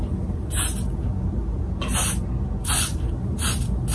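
Got2b Glued aerosol hairspray can giving a series of short hissing sprays, about five or six quick bursts at uneven gaps of half a second to a second and a half.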